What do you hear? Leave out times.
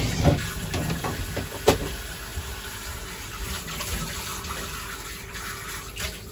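Kitchen tap running into a stainless-steel sink while dishes are washed by hand, with occasional clinks and knocks of dishware against the sink.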